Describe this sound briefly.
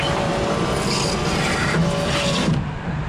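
Power window lift motor in a 1994 Chevy G20 van door running with a steady whine as the glass slides up its channel.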